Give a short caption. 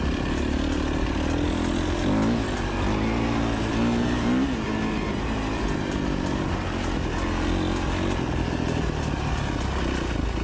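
Dirt bike engine running hard, its revs rising and falling again and again as the throttle is opened and closed.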